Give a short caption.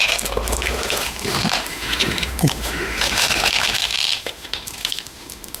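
Crinkling and rustling with scattered small clicks and knocks as two people handle plastic scoops and cram food into their mouths.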